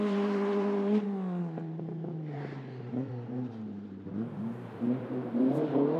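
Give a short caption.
Toyota Starlet rally car's four-cylinder engine revving hard on a loose stage. Its pitch climbs and drops again and again through gear changes and lifts off the throttle.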